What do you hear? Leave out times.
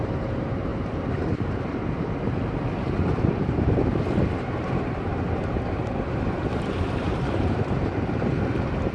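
Steady wind buffeting the microphone over water washing against concrete breakwater tetrapods.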